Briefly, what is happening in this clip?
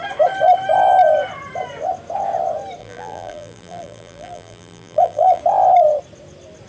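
Spotted dove cooing in repeated phrases, each a short run of coos.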